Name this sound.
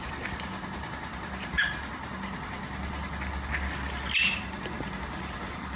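frog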